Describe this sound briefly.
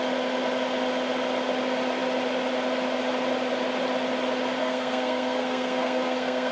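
Hakko soldering smoke absorber (a small fume-extractor fan) running steadily: a constant hum with an even airy hiss.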